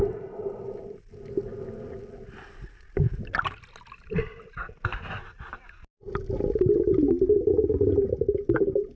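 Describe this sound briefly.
Underwater water noise and gurgling around a spearfisher's camera.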